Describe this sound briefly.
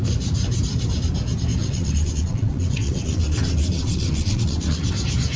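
Felt-tip marker scrubbing back and forth on paper while coloring in a filled area: a soft, steady scratchy rubbing made of many quick strokes.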